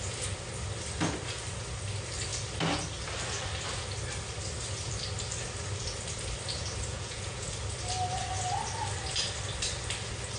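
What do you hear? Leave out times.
Steady low kitchen hum with a few sharp knocks and clatters of bottles and containers being handled at a cabinet.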